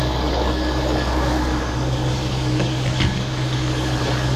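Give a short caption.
Suzuki outboard motor running steadily at constant speed, a low even hum, with water rushing past the hull and through the wake.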